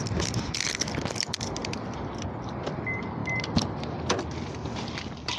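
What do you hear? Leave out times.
Keys jangling and the phone being handled while walking, heard as many small rattling clicks over a steady low background rumble.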